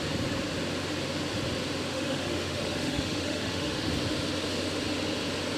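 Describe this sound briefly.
Diesel engine of a Plasser PBR-400 R ballast regulator running steadily under load as the track machine works along the rails.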